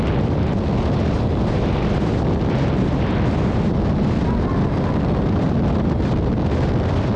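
Wind buffeting the microphone of a scooter ridden at speed: a steady, loud rush with no clear engine note standing out.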